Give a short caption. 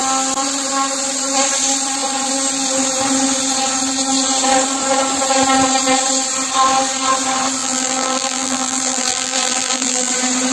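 Tornador air-powered cleaning gun running, blowing cleaning chemical out with compressed air through its whirling nozzle tube.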